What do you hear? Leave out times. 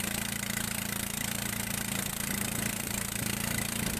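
A small wooden boat's motor running steadily under way, with a rushing hiss of water and air over it.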